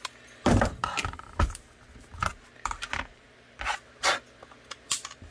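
Irregular clicks, taps and scrapes of a hard Kydex holster being handled on a workbench: about a dozen short, sharp sounds, the loudest about a second in.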